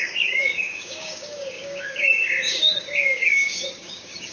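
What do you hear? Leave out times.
Evening birdsong.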